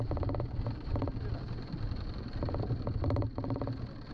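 Outboard motor running at idle: a steady low rumble with spells of rapid, even ticking.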